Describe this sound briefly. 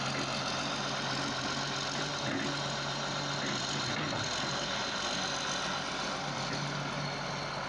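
Hyundai wheeled excavator's diesel engine running steadily while it digs sand.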